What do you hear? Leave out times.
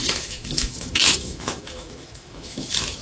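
Crinkling and crackling of a sticky adhesive stencil transfer sheet as it is handled, peeled up and pressed back down, with a series of sharp crackles.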